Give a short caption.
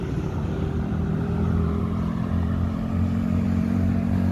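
Predator 400cc four-seat UTV's engine running as it is driven.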